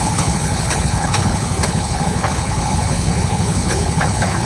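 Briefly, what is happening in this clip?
A wide pan of rice noodles hissing and sizzling over high heat, with a low steady rumble underneath.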